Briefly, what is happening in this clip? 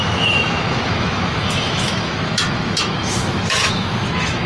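A bhatura deep-frying in a kadai of hot oil: a steady sizzle.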